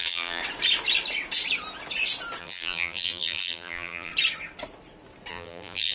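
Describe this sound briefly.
A flock of caged budgerigars chattering.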